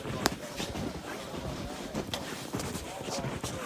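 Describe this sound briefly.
Footsteps crunching irregularly on packed snow, over indistinct voices of people talking nearby.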